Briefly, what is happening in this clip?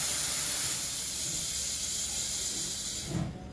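Steam locomotive B 1429 pulling away, with steam hissing loudly from its open cylinder drain cocks.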